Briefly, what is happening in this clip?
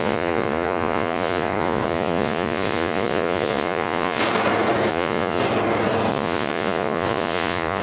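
The Screaming Sasquatch, a Taperwing Waco biplane with a radial piston engine and a turbojet slung underneath, flying aerobatics overhead.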